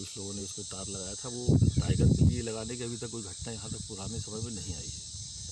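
Steady high-pitched chorus of insects, with a man speaking over it.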